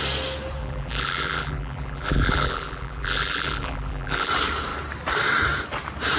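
A person walking a leaf-strewn dirt hillside path, breathing hard, with noisy breaths and steps about once a second over a low steady rumble on the microphone. There is a heavy thump about two seconds in.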